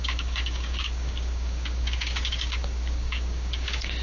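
Typing on a computer keyboard: faint, scattered key clicks in short quick runs.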